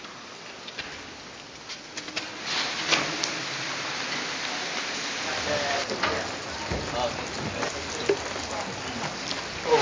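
Rain falling steadily, coming in about two and a half seconds in after a quiet start, with a few sharp ticks among the patter.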